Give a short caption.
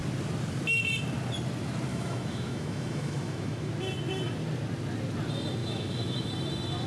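Busy street traffic of motorbikes and scooters.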